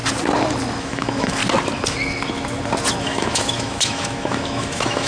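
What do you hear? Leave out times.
Tennis balls struck by rackets and bouncing on a hard court during a rally.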